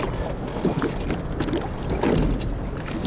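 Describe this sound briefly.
Small waves lapping and slapping against the hull of a small boat on choppy sea, in irregular splashes over a steady low wind rumble on the microphone.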